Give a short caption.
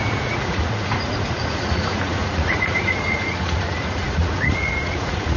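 Steady rain falling on the loft roofs and foliage, with water running off the roof edge.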